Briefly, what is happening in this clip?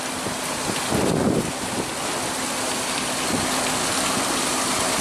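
Steady hiss of rain, with a faint steady low hum from the motor ship's engine and a few dull low thumps.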